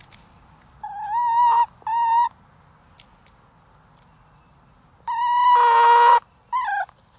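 Backyard hens calling: four drawn-out, pitched calls, two close together about a second in and two more after a pause, the third the longest and loudest and the last one short and falling in pitch.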